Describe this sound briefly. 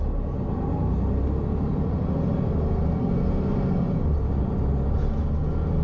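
Ride inside a city bus under way: a steady low engine and road rumble, the engine note rising and falling as the bus speeds up and slows.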